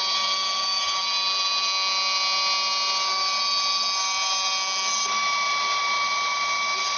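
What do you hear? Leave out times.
High-speed spindle of a 3-axis CNC vertical machining centre milling lens openings into an acetate eyeglass-frame sheet.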